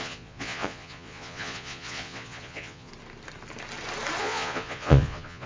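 A plastic bubble mailer crinkling and rustling as a long rolled canvas in plastic wrap is slid out of it by hand, with a single thump about five seconds in.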